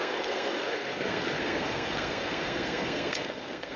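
Steady hiss of rain falling on a river's surface, with a single sharp click about three seconds in.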